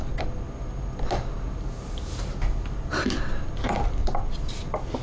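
Scattered light clicks and taps as the paper lid and cardboard bowl of a Nongshim Jjawang Spicy cup noodle are handled, with a small cluster of them past the middle.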